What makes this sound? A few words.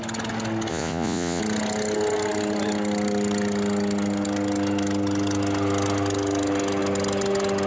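turboprop aircraft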